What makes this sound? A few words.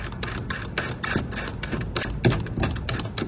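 lamp fittings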